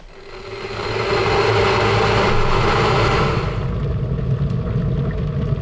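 Dualit electric kettle heating water: a rumbling hiss that builds over the first two seconds or so, then eases back to a lower, steady rumble.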